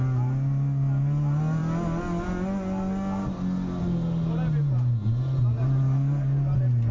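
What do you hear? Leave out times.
Peugeot 306 Group A rally car's four-cylinder engine heard from inside the cabin, revving up and dropping away again and again as the car accelerates, changes gear and slows for corners on a rally stage.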